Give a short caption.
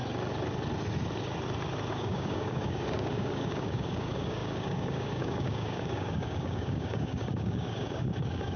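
Motorcycle engine running steadily while riding.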